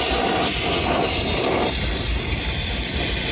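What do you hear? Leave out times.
Brazing torch flame hissing steadily as it heats the braze joints of a refrigerant service valve to unsweat it, with a few faint knocks of handling.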